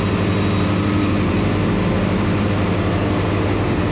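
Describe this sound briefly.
Wood-Mizer LT70 portable band sawmill running steadily, its engine humming without a break while the band blade saws through a cedar log.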